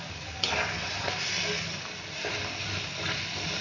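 Tomato-onion pizza sauce sizzling and bubbling gently in a hot iron tawa, a steady soft hiss.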